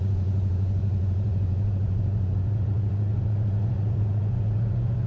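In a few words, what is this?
car engine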